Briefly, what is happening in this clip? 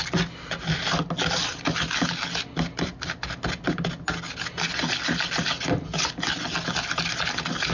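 Small spatula stirring and scraping thick cake batter around a small plastic bowl, a continuous run of soft, irregular scrapes.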